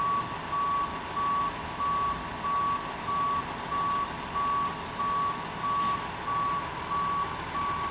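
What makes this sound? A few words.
garbage truck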